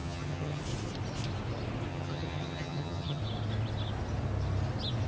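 Beer poured from a glass bottle into a plastic pitcher of tamarind and chamoy, fizzing and foaming up as it hits the acidic mix. A steady low hum sits underneath, with a few faint bird chirps.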